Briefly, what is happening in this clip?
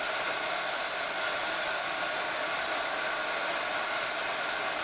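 Handheld embossing heat gun running steadily: an even rush of blown air with a faint steady motor whine.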